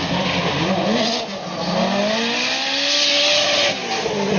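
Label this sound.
drift car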